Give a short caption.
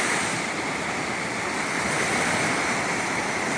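Small lake waves breaking and washing up a sandy shore.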